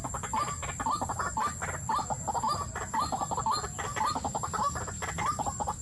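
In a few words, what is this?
waterhen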